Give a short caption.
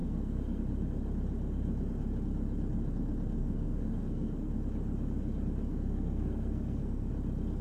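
Volvo EWR150E wheeled excavator's diesel engine and hydraulics running steadily under working load, heard from inside the cab.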